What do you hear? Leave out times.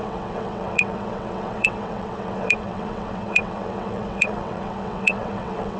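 Top-loading washing machine running steadily on a 60° cotton wash, a constant hum.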